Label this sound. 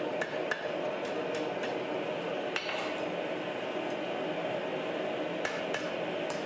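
hammer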